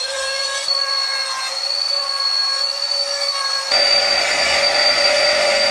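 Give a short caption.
Handheld trim router running with a steady high whine as it routes an inlay channel into an end-grain wooden board.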